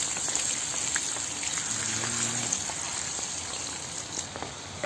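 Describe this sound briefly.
Potato sticks sizzling as they fry in hot oil in a pan over a wood fire, a steady crackling hiss.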